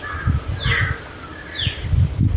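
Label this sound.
bird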